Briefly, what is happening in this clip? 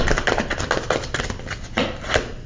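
A tarot deck being shuffled by hand.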